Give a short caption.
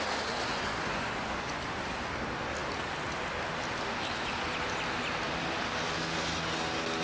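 Road traffic at a city intersection.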